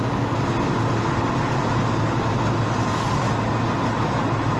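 Steady engine and tyre noise of a moving car, heard from inside the cabin.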